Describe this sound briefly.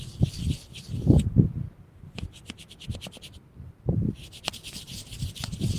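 Handling noise: fingers rubbing and scratching over the camera body right by its microphone.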